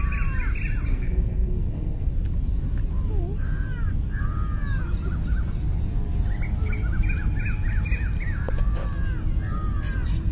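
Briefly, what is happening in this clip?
Animal calls.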